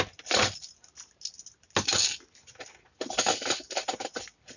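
Small hard craft supplies being rummaged through and handled: a few knocks and clinks, the loudest about half a second and two seconds in, then a run of quick small rattling clicks.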